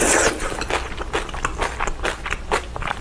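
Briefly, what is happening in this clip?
Close-miked wet chewing and smacking of stir-fried glass noodles.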